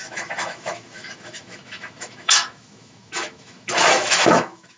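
Handling noise from the iONZ KZ10W PC case's thumb screws and sheet-metal side panel. Small clicks and scrapes are followed by a sharp click about halfway through. Near the end comes a longer scraping rasp that ends in a knock as the side panel comes away.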